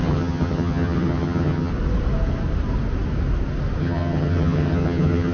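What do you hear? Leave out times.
Street traffic.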